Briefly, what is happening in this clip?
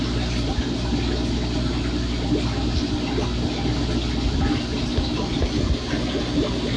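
Aquarium water churning and bubbling steadily from air-driven sponge filters, over a steady low hum.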